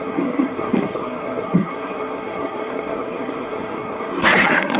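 A single shot from a CBC 32-gauge single-barrel break-action shotgun firing a round-ball slug, about four seconds in, with a short ring after it. Before the shot there are a few light clicks and knocks.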